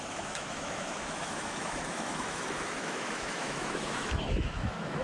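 Mountain stream rushing over rocks, a steady rush of water. About four and a half seconds in, the sound briefly dulls and a few low thumps come through.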